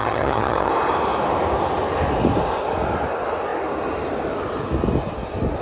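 Boeing 737 jet engines running loud as the airliner rolls along the runway, a steady rushing roar that eases slightly in the last seconds. Gusty wind buffets the microphone with low rumbles underneath.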